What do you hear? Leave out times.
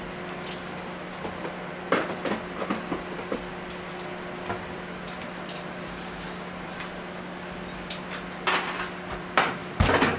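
Scattered metallic clicks and knocks of scissors and tools against a steel work table as candy strips are cut and handled, over a steady hum.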